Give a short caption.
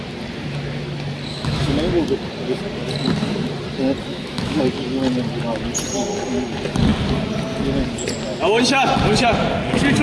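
Basketball game on a hardwood court: the ball bouncing, with players and coaches shouting, all echoing in a large gymnasium.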